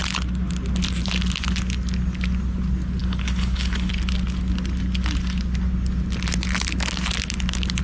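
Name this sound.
plastic wrapper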